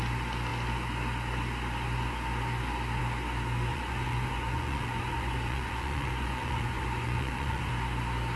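Timber rattlesnake vibrating its tail, which has only a nub and no rattle yet, so the tail buzzes against the enclosure wall as a low steady drone that swells and fades.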